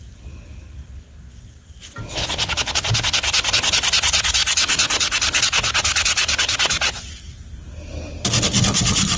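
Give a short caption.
Stiff plastic-bristle brush scrubbing a wet, rusty knife's metal bolster and wooden handle with quick back-and-forth strokes. It comes in bursts.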